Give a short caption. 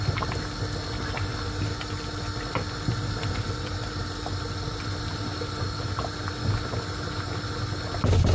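Rice, potato and chickpea pilau bubbling at a boil in a pot, with scattered knocks.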